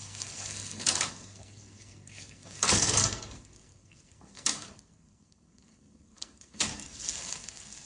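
A cat pawing and scrabbling at a glass door: four short scratchy bursts of paws against the glass, the loudest about three seconds in.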